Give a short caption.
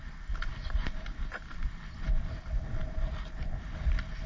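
Gusty wind buffeting the microphone, with footsteps and the taps of a walking pole on a tarmac lane.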